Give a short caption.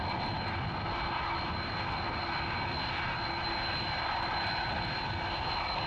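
Airbus A330-300's two turbofan engines running at taxi power as the airliner rolls slowly.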